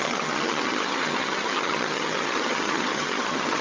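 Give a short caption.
Shallow, partly iced-over river flowing over rocks.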